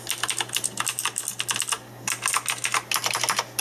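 Typing on a Razer BlackWidow Ultimate 2014 mechanical keyboard, its Razer Green clicky switches clicking in quick runs, with a brief pause about two seconds in.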